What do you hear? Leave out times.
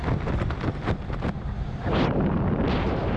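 Wind buffeting the microphone of a camera under an open parachute canopy: a heavy rumble with crackling gusts.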